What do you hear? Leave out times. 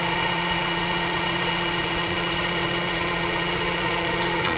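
Steady hum of a universal testing machine's motor and drive, with several steady tones, as it pulls a gas-welded 4130 steel tubing joint in tension toward breaking.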